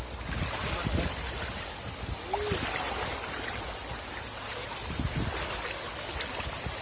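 Shallow river water rushing over rocks, with a few splashes and sloshes as a man wades and works a hand scoop net through the current.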